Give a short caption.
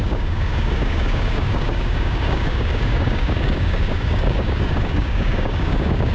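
A Lotus Evora at track speed, heard from inside the cabin: steady engine, tyre and wind noise with a heavy low rumble, as the car goes from about 65 to over 100 mph.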